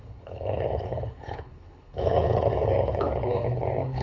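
Golden retriever growling at a man petting and kissing it: a shorter growl about half a second in, then a longer, louder one from about two seconds in.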